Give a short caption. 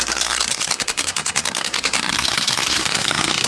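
Supercharged nitromethane-burning drag-racing engine running, a harsh rapid crackle like machine-gun fire from the open exhaust headers.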